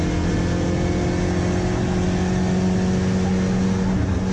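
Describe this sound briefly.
Citroën C4 VTS rally car's 1.8-litre turbocharged engine running hard at high revs, its pitch rising slowly.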